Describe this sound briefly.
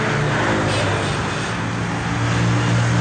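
Homemade mini truck's engine running steadily at idle, a low even hum.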